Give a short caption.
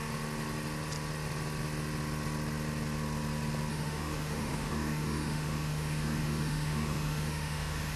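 Kolb ultralight's pusher engine running at a steady idle, with the propeller turning, during its first engine runs.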